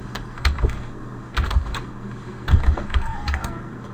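Computer keyboard keys clicking as a short word is typed, in three quick bursts of keystrokes.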